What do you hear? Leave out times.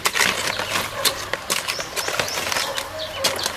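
Fresh cabbage heads being handled and their outer leaves snapped and torn off.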